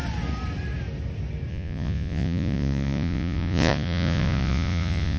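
Several V-twin touring motorcycles rumbling at low speed as they pull away one after another. There is a short sharp crack at the start and another about three and a half seconds in.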